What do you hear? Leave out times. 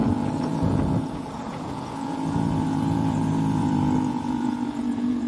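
Quad bike engine running and revving as it is ridden on sand, its pitch rising and falling with the throttle.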